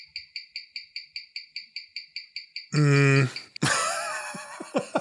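Pin-pallet watch movement ticking steadily, about six ticks a second, picked up close by a timegrapher's microphone. About three seconds in the ticking gives way to a man's voice and a few sharp clicks.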